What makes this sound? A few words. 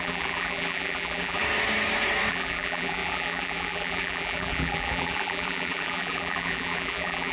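wood saw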